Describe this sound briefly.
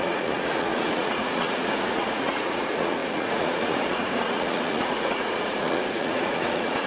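Class 91-hauled electric InterCity train running along a station platform: a steady rumble of wheels on rails with some clatter.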